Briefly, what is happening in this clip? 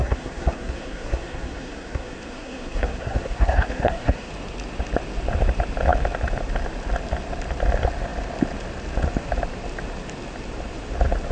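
Underwater ambience: a steady crackle of small clicks over low rumbling water movement.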